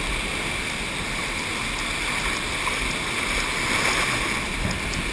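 Steady rushing of whitewater as a paddle raft runs a rapid on the Colorado River.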